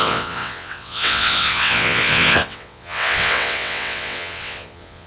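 A person making a scary noise with the breath: two long, breathy, hissing wheezes, the first cut off sharply about two and a half seconds in, the second trailing away.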